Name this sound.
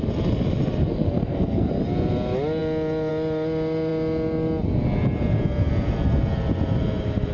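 moped engine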